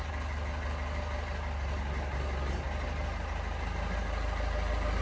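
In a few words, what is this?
forklift engine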